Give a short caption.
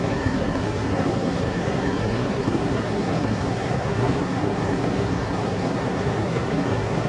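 Helicopter engine and rotor noise heard from inside the cabin: a loud, steady drone with a constant high whine over it.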